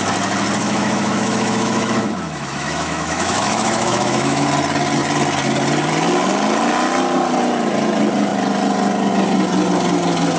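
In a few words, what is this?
truck engine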